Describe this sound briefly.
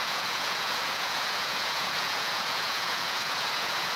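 Steady heavy rain falling on trees and garden vegetation, an even, unbroken hiss.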